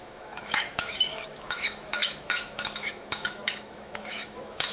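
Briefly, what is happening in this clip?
A metal spoon clinking and scraping against a bowl and an aluminium cooking pot, in quick irregular strikes, as washed rice is scraped into a pot of water and stirred.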